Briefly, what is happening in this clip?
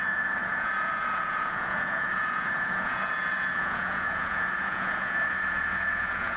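HO scale model diesel locomotive and coal hopper cars rolling past close by: a steady mechanical running sound with a high steady whine and a low hum that comes and goes.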